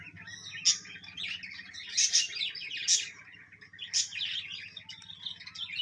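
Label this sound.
parrot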